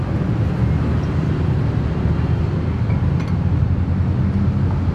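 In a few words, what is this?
traffic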